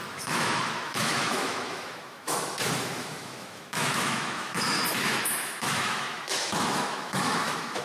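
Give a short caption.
A basketball bouncing on a wooden gym floor in a large, echoing hall.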